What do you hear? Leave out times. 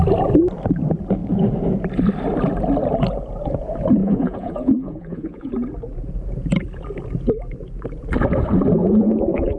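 Muffled water sloshing and bubbling heard through a camera held underwater, with a few sharp clicks and knocks scattered through it.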